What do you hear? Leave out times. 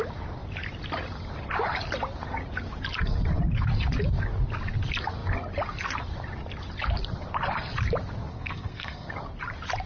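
Paddle strokes in calm water: irregular drips and small splashes and trickles from the blade.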